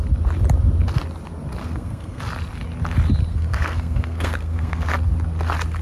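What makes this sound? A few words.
footsteps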